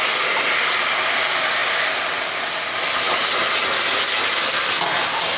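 Hot caramel bubbling and sizzling in a saucepan as liquid cream is stirred into it with a spatula, getting louder about halfway through, with a couple of sharp knocks against the pan near the end.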